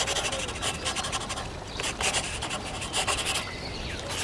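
Felt-tip marker drawing on paper, a faint scratchy hiss in short, irregular strokes as lines are drawn.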